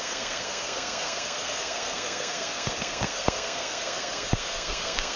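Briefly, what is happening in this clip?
Waterfall rushing over tiers of rock: a steady, even roar of falling water.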